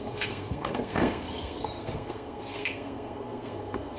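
Kitchen handling noises while coffee is made: two sharp knocks about a second and a half apart, then a few lighter clicks, as a cup and other items are picked up and set down.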